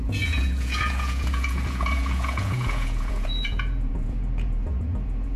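Beef stock poured from a stainless pot through a metal sieve into a hot braising pan, splashing for about three and a half seconds, with light metal clinks.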